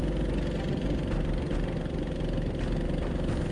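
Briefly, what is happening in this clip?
A boat's engine running steadily at a constant speed.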